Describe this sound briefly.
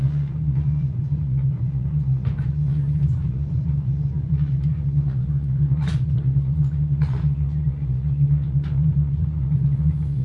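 Passenger train running on the rails, heard from inside a sleeping-car compartment: steady running noise with wheels clattering over rail joints.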